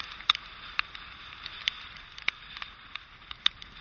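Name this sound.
rain on camera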